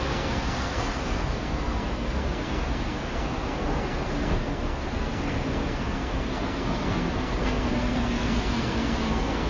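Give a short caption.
City street traffic noise: a steady wash of vehicles passing on wet roads.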